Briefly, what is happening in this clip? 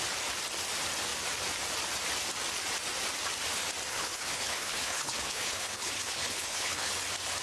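Heavy rain falling steadily: an even, unbroken hiss with no thunder or breaks.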